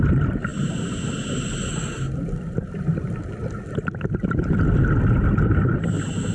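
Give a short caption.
Scuba regulator breathing heard through an underwater camera.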